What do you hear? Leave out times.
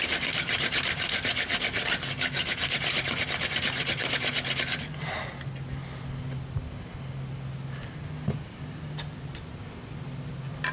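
Wooden hand-drill spindle spun fast between the palms in a wooden fireboard for a friction fire.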